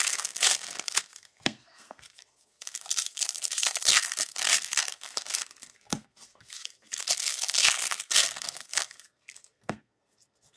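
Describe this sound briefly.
2023 Bowman baseball card pack wrappers being torn open and crinkled by hand, one pack after another.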